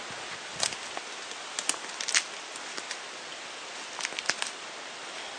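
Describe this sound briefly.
Steady rush of a rain-swollen mountain creek flowing hard. Over it come scattered rustles and snaps of wet leaves and twigs, with a few low thuds, as someone pushes through dense undergrowth.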